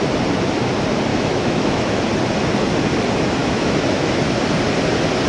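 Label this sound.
rushing water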